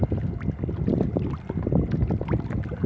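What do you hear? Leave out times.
Wind buffeting the microphone, with small waves slapping and splashing against the hull of a plastic kayak in irregular bursts.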